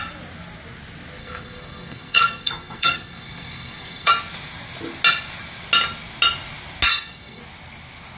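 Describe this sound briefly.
Raw chicken pieces going into a stainless-steel pot of frying onion masala: a dozen or more separate clinks and knocks of the glass bowl and spoon against the steel pot, spaced irregularly, over a faint sizzle.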